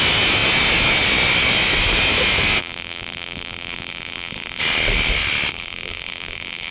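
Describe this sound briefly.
Series-wound washing-machine universal motor, fed from a microwave oven transformer, running at extreme speed with a loud, steady high-pitched whine and brush hiss. Its carbon brushes are burning up as it runs.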